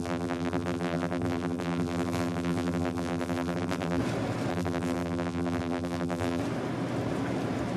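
Hot oil sizzling steadily in a hotteok frying tray, with a steady low hum.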